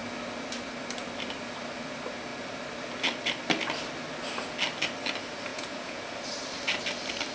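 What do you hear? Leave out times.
Scattered clicks of a computer mouse and keyboard, irregular single clicks and short runs, over a faint steady hum.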